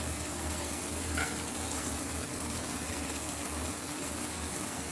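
Tomato gravy simmering in a frying pan over a steady low hum. A brief faint high squeak comes about one and a half seconds in.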